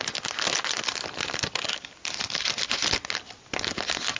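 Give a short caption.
Match Attax trading-card pack wrapper being torn open and crinkled by hand.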